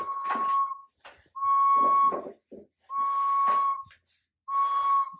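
A toddler blowing a small pink plastic toy horn four times, each blast a steady high note lasting about a second, with short breaks between.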